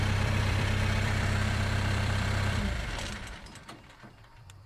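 Tractor diesel engine idling, heard from the cab, then switched off about three seconds in and running down to a stop; a few faint clicks follow.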